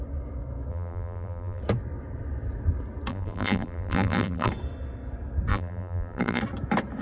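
Steel combination wrench clicking and clinking on a brass bulkhead air fitting as it is tightened into a truck's cab floor: short, sharp metallic clicks in irregular bunches, most of them around the middle and again near the end, over a steady low rumble.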